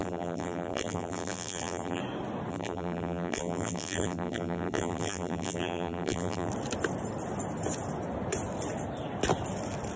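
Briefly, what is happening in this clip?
Long-handled pruning loppers chopping and prying at a young coconut's husk: a string of about ten sharp, irregularly spaced clicks and snaps as the blades bite and close, over steady background noise.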